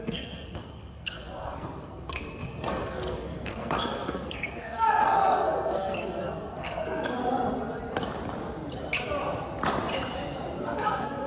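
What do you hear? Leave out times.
Badminton rackets striking a shuttlecock in a doubles rally: sharp hits at irregular intervals, with voices in the background in a large, echoing sports hall.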